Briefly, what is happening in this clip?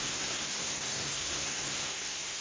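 Pressure cooker whistling.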